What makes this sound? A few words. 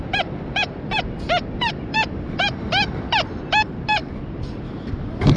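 gull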